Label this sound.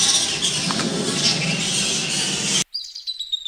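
bald eagle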